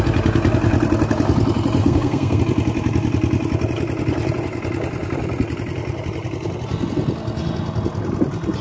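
Single-cylinder diesel engine of a Kubota two-wheel hand tractor running under load while ploughing, with a fast, even firing beat. It grows fainter from about a second in as the tractor moves away.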